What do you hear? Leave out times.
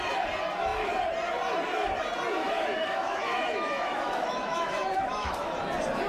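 Crowd of fight spectators shouting and cheering, many voices overlapping in a steady din as the fighters grapple.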